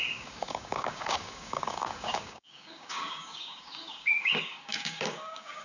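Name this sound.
scissors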